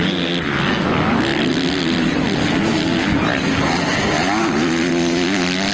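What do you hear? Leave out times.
Several MX2 motocross bikes racing on a dirt track, their engines revving up and down and overlapping without a break.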